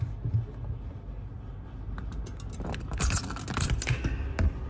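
A quick cluster of clicks and knocks in the second half, loudest twice near the middle: handling noise as the camera is picked up and moved off its overhead position.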